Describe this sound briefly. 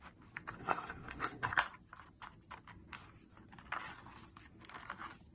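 Paper stickers being shuffled and handled in short scattered rustles and light clicks.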